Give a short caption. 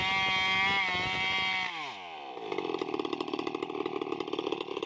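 Two-stroke petrol chainsaw cutting a tree trunk. It revs up and drops back several times in quick succession.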